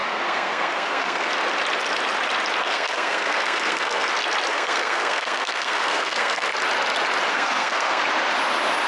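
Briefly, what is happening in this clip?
Steady rush of flowing water.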